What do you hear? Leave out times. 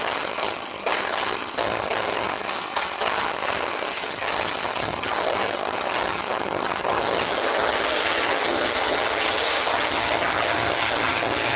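Exploding-water installation.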